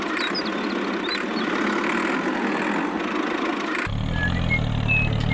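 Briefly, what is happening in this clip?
An engine sound, heard as the tractor's: a few short bursts in near silence.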